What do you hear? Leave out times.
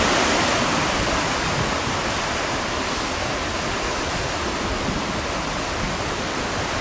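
Sea surf breaking on a rocky shore.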